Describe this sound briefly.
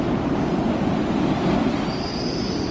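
A steady low rumble that gradually swells in loudness.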